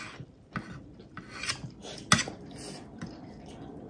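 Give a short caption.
Metal forks and a spoon clinking and scraping against ceramic plates while noodles are served and eaten: scattered sharp clicks.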